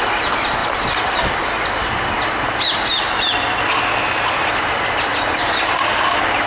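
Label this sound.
birds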